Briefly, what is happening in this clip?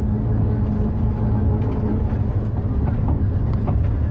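Engine of a moving road vehicle droning steadily, heard from inside the cabin.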